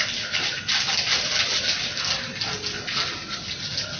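Hands working at the kitchen counter during food prep: a quick, irregular run of small clicks and rustling.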